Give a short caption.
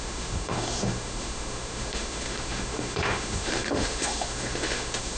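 A person biting into and chewing a cookie: scattered short crunches.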